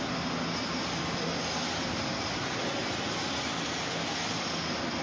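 Air compressor running steadily, pumping the tank up toward the cut-off pressure set on its pressure switch.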